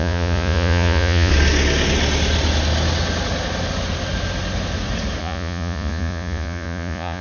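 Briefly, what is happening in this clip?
Motor vehicles passing on a road: a steady low traffic rumble.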